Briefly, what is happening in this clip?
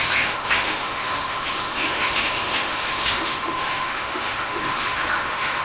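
Shower running: a steady spray of water, with many small splashes and spatters breaking through and a faint steady tone under it.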